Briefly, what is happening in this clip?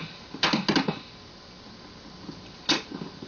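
Paintball markers firing in quick bursts of sharp shots.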